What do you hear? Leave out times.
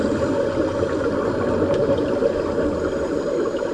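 Muffled underwater noise in a swimming pool, picked up through a camera housing: a steady low rush with fine crackling.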